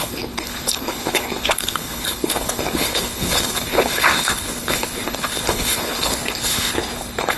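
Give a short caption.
Close-up eating sounds: a person biting and chewing a homemade KFC-style chicken twister wrap, with wet mouth noises and many irregular sharp clicks and smacks.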